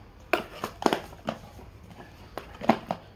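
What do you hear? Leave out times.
Handling noise from a cardboard smartphone box and its shipping carton.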